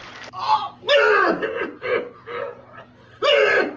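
A person's voice making a string of short wordless outbursts, about five, the loudest about a second in and near the end.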